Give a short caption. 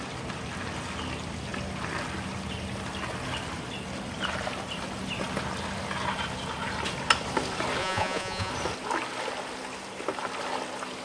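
A wooden paddle stirs crawfish and liquid in a large aluminium boiling pot, with sloshing and splashing throughout.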